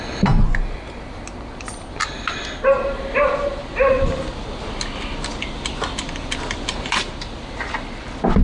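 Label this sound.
dog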